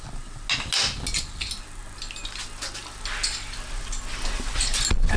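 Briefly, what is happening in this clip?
A few light clinks and knocks of kitchenware handled around a metal baking tray, over a low rumble of handling noise.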